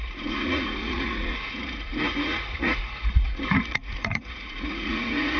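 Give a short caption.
Two-stroke single-cylinder engine of a KTM 200 XC-W dirt bike, revving up and down over and over while riding a rough trail.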